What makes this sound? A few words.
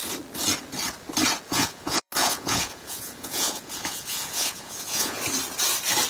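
scissors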